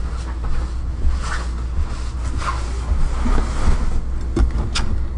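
Handling and movement noise: rustling and scattered small clicks and knocks as a webcam is set up and a person shifts into place in front of it, busiest from about two and a half to four and a half seconds in, over a low steady hum.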